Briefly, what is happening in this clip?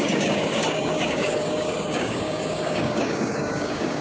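JCB 3DX backhoe loader at work: its diesel engine running steadily under a constant whine.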